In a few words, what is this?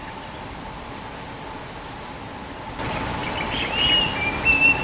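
bulbul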